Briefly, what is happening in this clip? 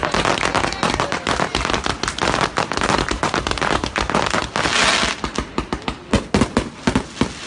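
Fireworks display going off: a rapid, continuous run of bangs and pops.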